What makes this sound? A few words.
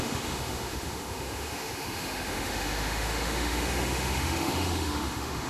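level crossing alarm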